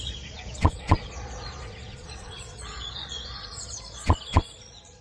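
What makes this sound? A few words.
birdsong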